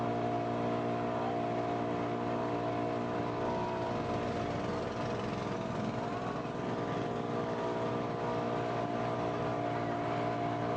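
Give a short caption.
Motorized outrigger boat's engine running steadily at cruising speed, with water rushing and splashing along the hull.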